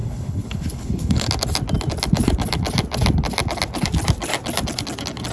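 3000-grit sanding pad rubbing across a plastic headlight lens, a dense run of small scratchy clicks starting about a second in.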